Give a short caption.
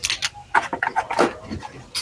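Panini Spectra football card hobby box being torn open and its foil card packs pulled out and handled: faint, irregular short tearing and crinkling noises.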